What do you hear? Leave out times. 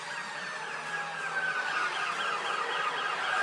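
Siren-like wailing.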